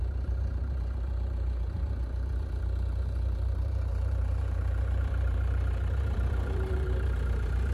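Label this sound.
diesel engine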